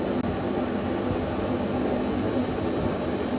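Steady running noise of a CNC double-station HDPE pipe joint turning machine at work, with a constant high-pitched whine over it.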